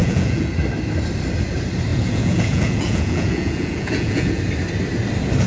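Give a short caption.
Wheels of a BNSF double-stack intermodal freight train's container cars rolling past on the rails in a steady low rumble.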